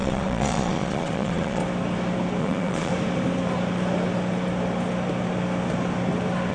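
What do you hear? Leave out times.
A steady low hum over an even background hiss, unchanging throughout: the room tone of a large hall, with no distinct events.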